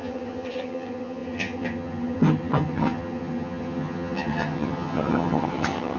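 Steel muffler and welding gear being handled: two loud metal clunks about two seconds in, and scattered lighter clicks, over a steady electrical hum from the welder.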